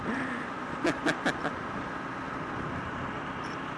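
Motorcycle riding through city traffic: steady engine, tyre and wind noise on a helmet-mounted microphone. About a second in, a man's voice makes four quick short sounds.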